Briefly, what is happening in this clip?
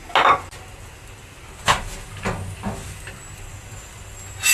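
Scattered knocks and clinks of kitchen utensils: a metal spoon against the oil bowl and the flat chapati pan, and dough being worked on a wooden rolling board.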